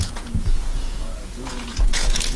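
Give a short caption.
Shiny foil trading-card pack wrappers being torn open and crinkled by hand, a run of irregular crackling rips one after another.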